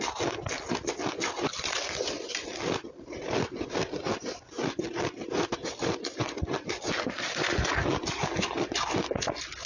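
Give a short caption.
Dense, rapid crunching of blender-crushed ice being chewed, close-miked.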